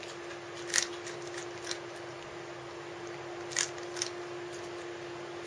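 Cat foraging for treats in a cardboard box: a few faint, sharp clicks and crunches of teeth and cardboard, about half a second in and twice around three and a half seconds in, over a steady faint hum.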